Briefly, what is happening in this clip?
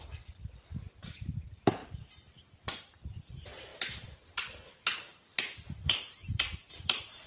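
Metal hand tools striking stone and gravel in a sand pit.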